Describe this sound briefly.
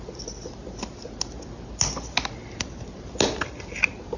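Small plastic glitter pots and cups being handled, opened and tapped: scattered sharp plastic clicks.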